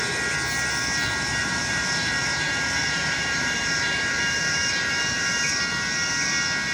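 Metra commuter train approaching on the tracks: a steady low rumble with several steady high ringing tones held throughout.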